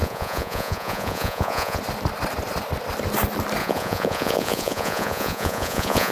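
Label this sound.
footsteps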